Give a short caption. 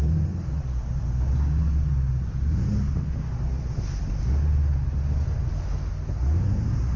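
Pickup truck engine running while driving along a muddy track, with heavy wind noise on the microphone and tyres splashing through puddles.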